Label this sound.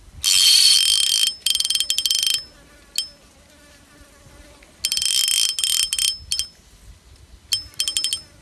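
insect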